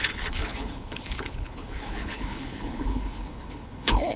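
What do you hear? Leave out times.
Adhesive-backed anti-slip tread strip being peeled from its paper backing and pressed and rubbed down by hand onto a camper's rubber-covered entry step: crackling paper, scraping and scattered clicks.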